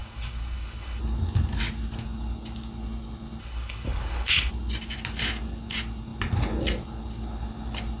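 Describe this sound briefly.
Scattered small clicks and taps of a diamond painting drill pen picking resin drills from a plastic tray and pressing them onto the canvas.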